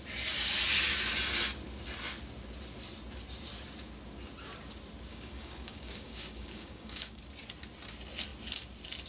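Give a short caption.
Blue painter's tape being peeled off a foam seaplane float.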